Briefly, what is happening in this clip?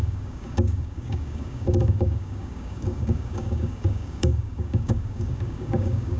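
Light clicks and taps of multimeter probe tips against the terminals of a relay in a fuse and relay box, over an uneven low rumble of rubbing and handling noise.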